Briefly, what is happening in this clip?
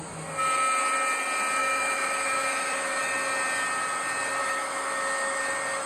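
Festool plunge router running at a steady speed with a high multi-tone whine, cutting into a wooden board.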